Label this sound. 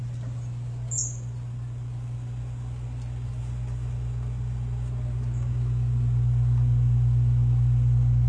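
hum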